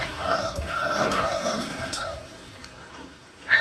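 Cocker spaniel puppy whimpering in a string of high, wavering squeaks over the first couple of seconds, then a louder cry just before the end.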